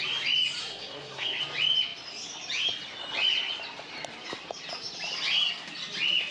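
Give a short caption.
Many caged birds chirping and calling at once: a dense, continuous chorus of short high chirps.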